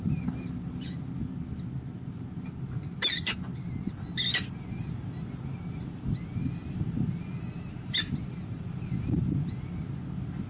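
Peregrine falcon chicks giving short, high-pitched cheeps as they beg while being fed, with a few sharper calls, over a steady low rumble. A soft low bump comes near the end.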